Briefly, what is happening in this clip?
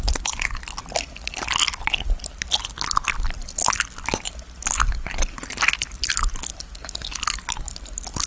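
Gummy jelly candy being chewed right at a binaural microphone: a dense, irregular run of small sharp clicks and squishes of close-up mouth sounds.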